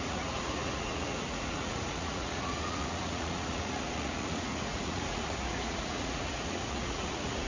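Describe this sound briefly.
Steady rush of a FlowRider wave machine: a thin, fast sheet of pumped water surging up the padded slope and breaking at the top, even and unbroken throughout.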